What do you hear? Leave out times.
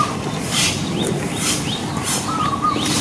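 Birds calling.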